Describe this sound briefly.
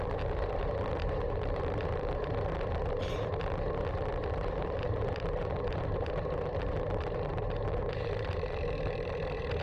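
Wind rushing over the action-camera microphone and bicycle tyres rolling during a ride: a loud, steady rush with a constant hum.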